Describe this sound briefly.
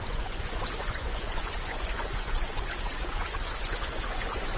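Waterfall rushing steadily, an even hiss of falling water over a low rumble.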